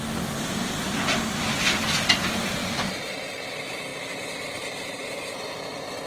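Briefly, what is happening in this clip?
Heavy diesel mining machinery running with a deep engine note.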